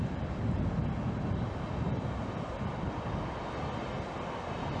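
A passenger train of coaches rolling past: a steady rumble of wheels on rails, easing slightly after the middle.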